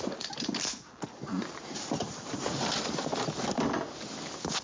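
Scattered clicks, knocks and rustling of clothes and hangers being pushed aside in a closet during a search, with faint low voices now and then.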